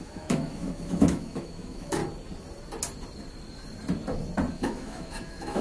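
Light metallic knocks and clinks, about eight of them at irregular spacing, as the metal lid of a stovetop oven is lifted and wedged ajar to let steam out so the top of the cake dries. A faint steady high whine runs underneath.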